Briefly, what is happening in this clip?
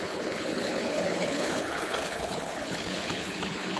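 Model freight train rolling along the track: a steady rumble of the wagons' wheels on the rails.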